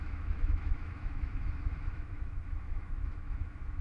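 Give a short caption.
Mountain bike riding down a dirt trail.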